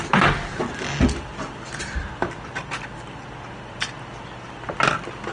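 Scattered light clicks and taps of a metal Pokémon card tin and its packaging being handled, with a few sharper knocks in the first half second and faint isolated taps after.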